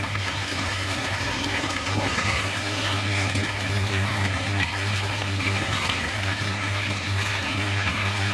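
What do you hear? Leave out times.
Slices of water chestnut cake sizzling in hot oil in a non-stick frying pan: a steady crackling hiss over a steady low hum.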